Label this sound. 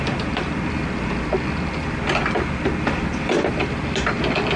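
sewing machine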